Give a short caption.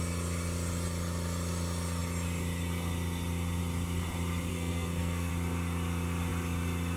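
Grain vac running steadily, conveying shelled corn through its hoses into a grain trailer: an even, loud machine drone with a rush of air and grain.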